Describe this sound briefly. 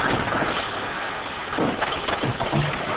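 Ice hockey play: a steady scrape of skates on the ice, broken by several sharp knocks.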